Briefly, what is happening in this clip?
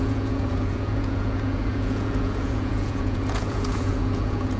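Steady low mechanical hum with a constant drone, over faint rustling of vegetables being laid onto a sandwich by gloved hands.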